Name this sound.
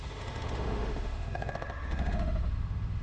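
shotgun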